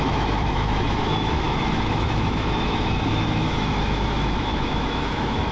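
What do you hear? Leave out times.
Vossloh Citylink tram-train running past and pulling away, its diesel engine and running gear fading slowly.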